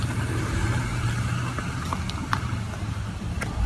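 A steady low hum, like a motor running in the background, with a few faint light clicks.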